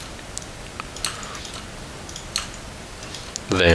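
A few faint, scattered computer mouse clicks over quiet room tone.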